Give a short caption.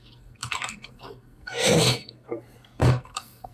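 Typing on a computer keyboard.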